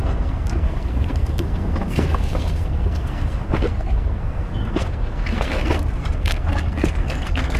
lapping waves, clogs, gulls, crow, S-bahn, walking ...
Sonopoetic paths Berlin